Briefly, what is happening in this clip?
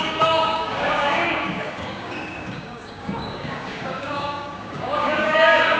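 Floorball game in an echoing sports hall: players' voices calling out over many scattered clicks and knocks from sticks, ball and feet on the court.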